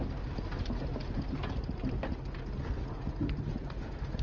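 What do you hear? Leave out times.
Massey Ferguson 711 potato harvester running, its moving web and chains clattering with soil and potatoes in a constant stream of clicks and knocks, over the low steady drone of the Massey Ferguson 35X tractor's engine.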